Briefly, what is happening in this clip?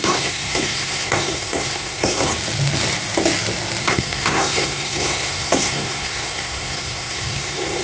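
Chopped onion and green capsicum sizzling in hot oil in a metal kadai, with a spatula scraping and knocking against the pan as they are stirred.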